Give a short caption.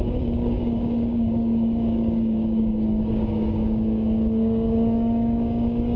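Honda S2000's four-cylinder engine with a Mugen exhaust, heard from inside the cabin while lapping a race track. It runs at high revs, pitch climbing slowly under acceleration.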